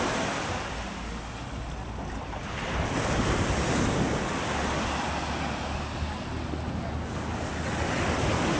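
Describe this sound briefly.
Small sea waves breaking and washing up onto a sandy shore.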